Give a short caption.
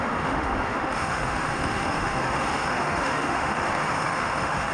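Steady rushing noise of road traffic and riding, heard from a camera on a moving bicycle.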